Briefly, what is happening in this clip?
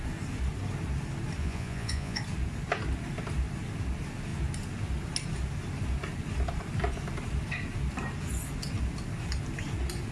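A spoon scraping and clinking against a blender jar as frozen slush is scooped out and dropped into a glass, in scattered irregular clicks. A steady low rumble runs underneath.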